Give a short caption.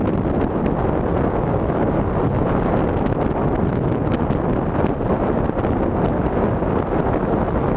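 Wind buffeting the helmet-mounted action camera's microphone at riding speed, a steady rushing noise, over the running of a Yamaha XT600's single-cylinder four-stroke engine.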